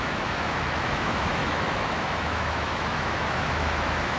Shihlang Diving Area, Lüdao Township - Diving Area
On the coast, Sound of the waves, A boat on the sea
Zoom H2n MS+XY